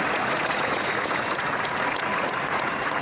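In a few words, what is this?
crowd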